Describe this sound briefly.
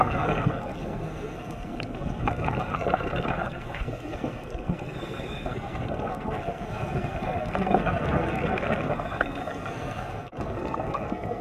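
Underwater scuba ambience.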